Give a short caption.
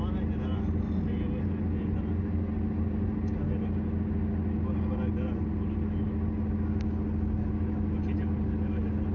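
Steady drone of a car driving at a constant speed, heard from inside the cabin: engine and road noise, with faint voices now and then.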